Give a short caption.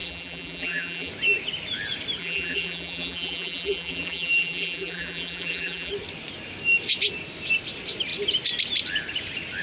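Outdoor bush ambience: a steady, high-pitched drone of insects with many short bird chirps and calls over it, a few of them louder.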